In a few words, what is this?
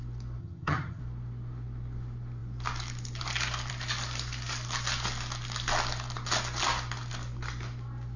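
card pack wrapper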